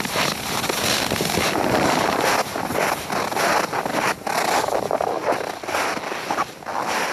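Boots crunching through deep snow: an irregular crackling crunch with no steady rhythm.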